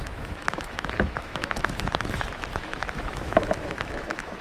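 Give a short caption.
Heavy rain falling on the lake and the kayak, a dense steady patter of drops.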